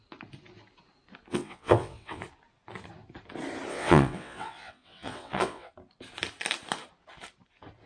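Cardboard box being handled and opened by hand: irregular taps, clicks and scrapes of the card as it is turned over and the lid flaps are folded back, with a longer scraping rustle about three and a half seconds in.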